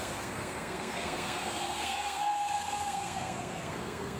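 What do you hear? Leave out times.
Steady roar of dense highway traffic, with cars, trucks and buses passing at speed on a multi-lane toll road.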